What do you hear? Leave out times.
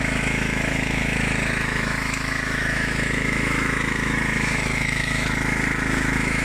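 1976 Hayterette rotary lawnmower's 3.5 hp Briggs & Stratton side-valve (flathead) engine running steadily at working speed while cutting grass.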